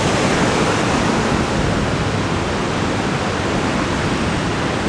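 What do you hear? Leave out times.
Steady, loud rushing noise from outside a moving off-road vehicle: wind on the microphone and the river rapids alongside, over a low engine hum.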